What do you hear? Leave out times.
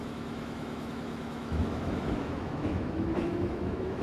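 A train pulling away from a station: a steady standing hum.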